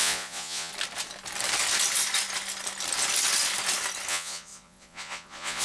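Hands rummaging through a bag of loose LEGO pieces: a steady rustle of the bag with many small clicks and rattles of plastic bricks knocking together.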